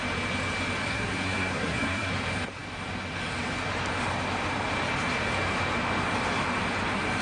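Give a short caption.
Double-deck regional passenger train passing close by, its wheels and coaches rushing over the rails.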